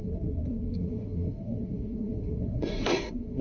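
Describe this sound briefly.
Bottled lager being poured into pint glasses over a steady low hum.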